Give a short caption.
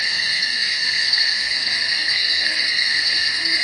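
Night insect chorus: a steady, high-pitched trilling from many insects at once.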